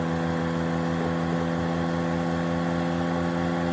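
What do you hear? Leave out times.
A steady low mechanical hum, an unseen motor or fan running, with even pulsing low down and no change in pitch.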